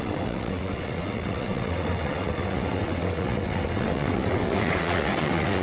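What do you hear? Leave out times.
Electric passenger trains running through a station platform: loud, steady rail and wheel noise with brief wheel squeals.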